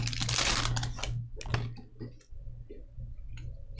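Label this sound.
card pack wrapper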